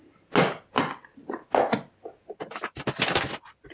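Metal spoon stirring and scraping through cornstarch and liquid soap in a plastic tub: a few separate sharp scrapes or taps, then a quicker run of them near the end.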